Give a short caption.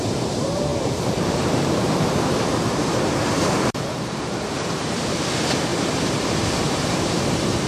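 Ocean surf: waves breaking and washing in as a steady rushing noise.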